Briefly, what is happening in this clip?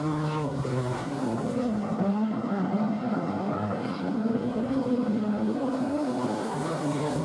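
A pack of wingless sprint car engines running hard together, several at once. Their pitches rise and fall as the cars lift through the turns and accelerate down the straights.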